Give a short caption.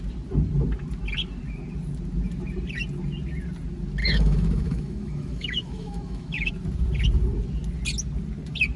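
Mixed flock of lovebirds, budgerigars and cockatiels chirping.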